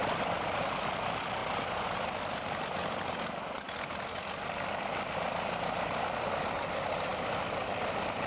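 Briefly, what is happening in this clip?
Waco QCF biplane's radial engine and propeller running steadily during a ground run-up.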